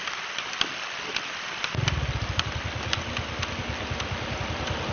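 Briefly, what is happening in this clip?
A steady rain hiss with scattered sharp drop ticks.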